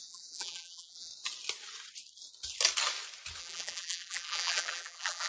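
Paper wrapping being unfolded and pulled open by hand, crinkling and rustling with small crackles, some taped edges tearing loose.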